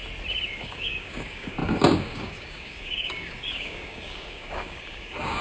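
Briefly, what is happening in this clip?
Small songbirds chirping over and over.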